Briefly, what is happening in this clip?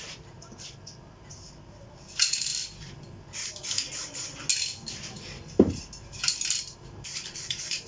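Clattering and rustling: metal spray-paint cans being handled.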